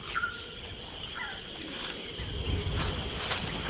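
Tropical rainforest ambience: a steady high-pitched insect drone, with two short falling whistled calls in the first second and a half and a couple of sharp clicks about three seconds in.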